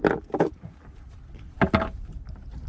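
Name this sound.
fishing hooks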